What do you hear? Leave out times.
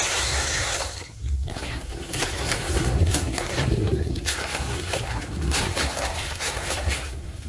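Water sloshing and splashing in a large aluminium basin as vegetables are washed in it by hand.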